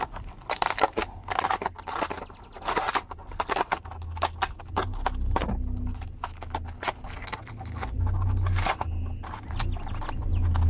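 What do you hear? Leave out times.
Thin clear plastic clamshell container crackling and clicking as fingers work its snap-on lid open.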